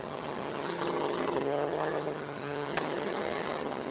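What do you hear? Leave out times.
Cars revving and accelerating away one after another, their engine notes climbing and falling in pitch, with crowd voices behind.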